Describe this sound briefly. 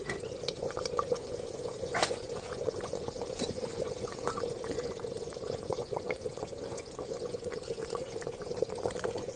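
Chicken curry boiling in a clay pot, a steady bubbling with scattered small clicks, as broth is ladled out and poured into a plastic bowl.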